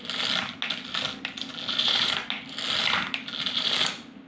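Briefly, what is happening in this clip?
Toy RC car's small geared DC motors running in short raspy bursts as the remote's buttons are pressed, driving the car back and forth across a wooden floor.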